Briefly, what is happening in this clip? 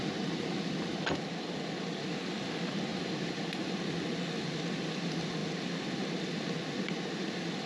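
Taco filling frying in a skillet on a propane camp stove, a steady sizzle.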